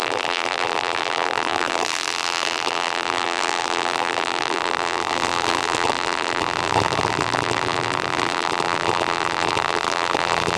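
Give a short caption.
Mizushima Rinkai Railway MRT300 diesel railcar departing: a couple of short hisses of air.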